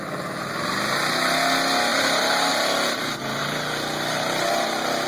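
Lifted old Ford F-250 pickup's engine revving hard under load while towing a stuck vehicle out of deep mud, its rear tires spinning and flinging mud. The revs climb about half a second in, sag briefly about three seconds in, then climb again.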